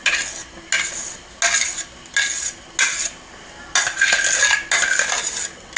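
Steel spoon scraping and knocking inside a stainless steel mixer-grinder jar as a thick ground paste is scraped out into a steel bowl: a string of short metallic scrapes and taps, with one longer scrape a little past the middle.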